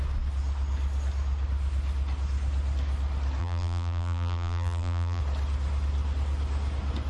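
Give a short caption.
Class 35 Hymek diesel-hydraulic locomotive's Maybach engine running as the train draws into the station: a loud, steady low drone with an even pulsing throb.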